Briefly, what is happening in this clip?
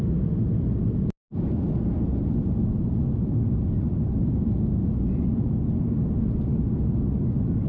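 Steady cabin noise of an Airbus A330-200 climbing out at night: the jet engines and rushing airflow, heard from a window seat as a deep, even rumble.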